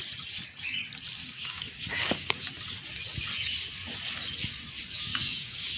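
A rubber-gloved hand rubbing a dog's wet fur, a soft wet rustling with scattered small clicks.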